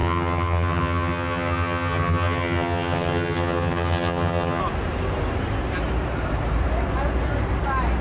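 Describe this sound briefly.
Street traffic at an airport curb: the low rumble of idling and passing vehicles swells and eases.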